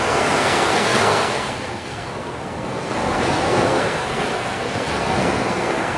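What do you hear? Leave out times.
Small surf waves breaking and washing up a sandy beach.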